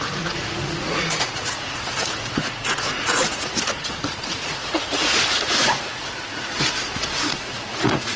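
Cardboard packaging being handled: scattered scrapes, rustles and light knocks as cardboard inserts are shifted and lifted out of a box, with a sharper knock about eight seconds in.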